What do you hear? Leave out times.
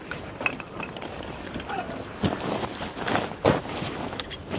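Irregular clicks and knocks of a DSLR camera and lens being handled during a lens change.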